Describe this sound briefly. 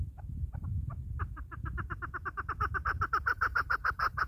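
Chukar partridge calling: a series of short clucking notes that start slow and widely spaced.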